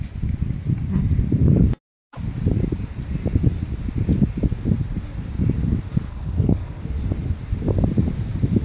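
Gusty storm wind buffeting the microphone in irregular low rumbles, over a steady high chirping of crickets. The sound cuts out for a moment about two seconds in, and the wind grows louder near the end.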